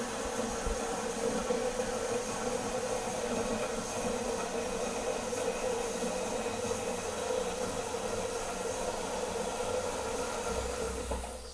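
Toilet tank refilling after a flush: a steady rushing hiss of water with a steady hum underneath, which dies away at the very end as the fill valve shuts off.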